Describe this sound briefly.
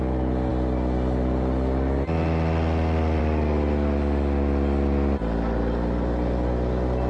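Paramotor engine and propeller running.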